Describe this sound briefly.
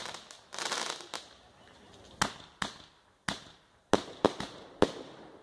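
Cienfuegos "Gran Vendimia" 300-shot fireworks cake firing: a long, uneven run of sharp bangs.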